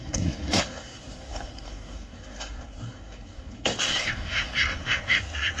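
A single sharp click about a second in, then from about four seconds in ducks quacking in a rapid run, about five calls a second.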